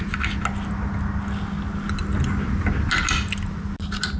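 Small metal clicks and taps of parts being handled and worked loose inside a diesel injection pump's AFC housing held in a vise, with a sharper double click a little past three seconds in. A steady low hum runs underneath.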